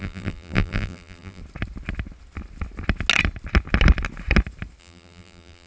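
Mountain bike rattling over a rough dirt singletrack: an irregular run of sharp knocks and clicks from the frame, chain and tyres on stones and roots, loudest about three and a half seconds in, then dying away near the end.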